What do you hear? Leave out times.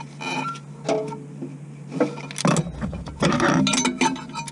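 Metal hand tools clicking and clinking in irregular bursts.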